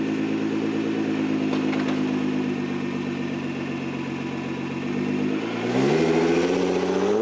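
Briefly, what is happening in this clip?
Nissan GT-R R35's twin-turbo V6 through a Trust Power Extreme R exhaust.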